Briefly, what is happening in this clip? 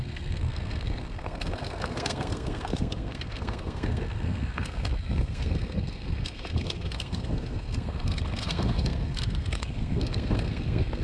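Wind buffeting the microphone over a steady low rumble, with many short clicks and rattles throughout, typical of a camera carried on a fast descent.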